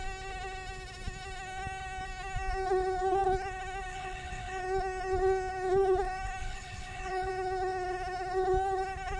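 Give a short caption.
Mosquito buzzing.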